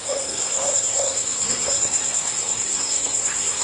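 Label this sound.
cricket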